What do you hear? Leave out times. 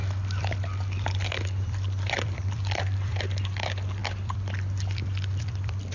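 Dogs chewing raw salmon heads: wet biting and irregular crunches of fish bone and cartilage.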